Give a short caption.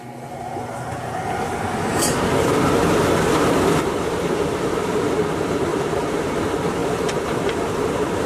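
Table saw running and cutting cedar boards.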